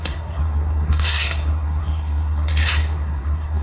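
A garden hoe scraping and dragging through a dry mix of rice husk, coir and soil on a concrete floor, in about three strokes. The longest stroke comes about a second in. A steady low hum runs underneath.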